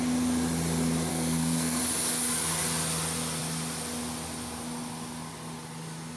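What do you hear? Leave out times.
Chiltern Railways Class 168 diesel multiple unit departing.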